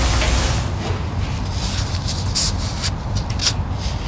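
Soft rubbing and a few light clicks of a vinyl record being handled and set onto a turntable, over a low steady hum.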